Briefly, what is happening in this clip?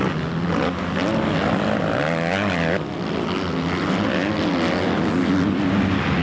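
Motocross motorcycle engines racing on a dirt track, their pitch rising and falling as the riders rev, shift and ease off over jumps and corners.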